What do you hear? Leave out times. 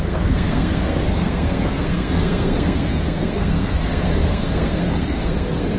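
Paint booth air-handling fans running with a steady low hum. Over it.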